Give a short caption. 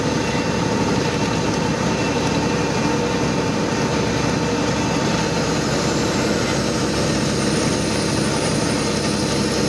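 Heavy truck driving at highway speed, heard inside the cab.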